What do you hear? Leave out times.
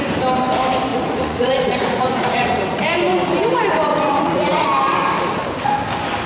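Speech: young performers' voices speaking on stage, indistinct, heard across a large hall.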